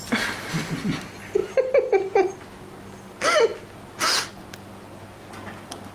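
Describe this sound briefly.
Thumps and scrabbling as a cat and a ferret chase across a couch and the cat leaps up a cat tree.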